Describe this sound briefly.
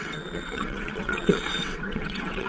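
Scuba diver breathing through a regulator underwater.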